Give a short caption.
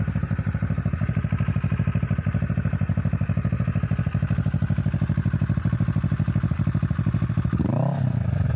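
Kawasaki Ninja 650's parallel-twin engine running through an Akrapovic full exhaust system.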